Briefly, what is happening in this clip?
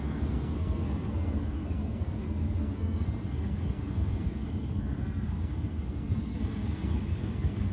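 Two coupled Class 350 Desiro electric multiple units running past close by along the platform: a steady, deep running noise from the train.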